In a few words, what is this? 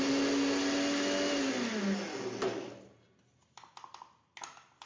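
electric grinder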